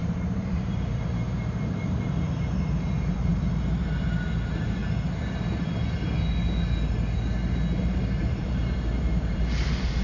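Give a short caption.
Diesel freight locomotives approaching: a steady low engine rumble that grows a little louder, with thin high steady tones over it and a few short rushes of noise.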